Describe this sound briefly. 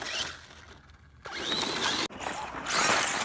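Traxxas short-course RC truck driving hard on loose dirt: a high-pitched motor whine, tyres spraying dirt and gravel, and several sharp knocks as it tips and tumbles.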